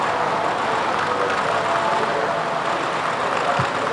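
Steady background noise, a low even rumble and hiss, with faint snatches of distant voices.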